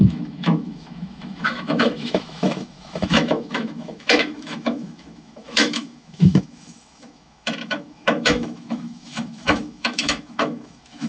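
Scattered small clicks, taps and rubbing as hands handle the wires and sail switch bracket inside an open RV furnace casing.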